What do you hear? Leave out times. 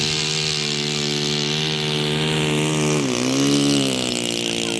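Small model-aircraft engine running steadily at high speed.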